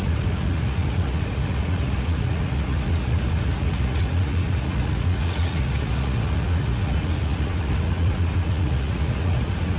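Steady low rumble, with a couple of sharp knocks near the end.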